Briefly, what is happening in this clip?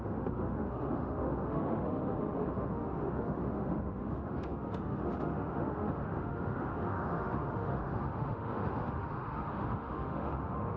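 Steady road and wind noise from a car driving, with no distinct engine tone, and some wind buffeting on the microphone.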